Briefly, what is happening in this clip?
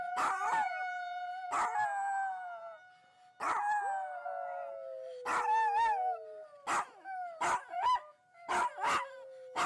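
Small dog howling.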